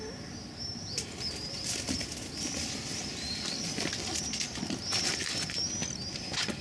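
Small birds chirping in repeated short, arched high notes, with leaves and stems rustling and snapping in sharp clicks from about half a second in as someone pushes through garden plants; the rustling is loudest near the end.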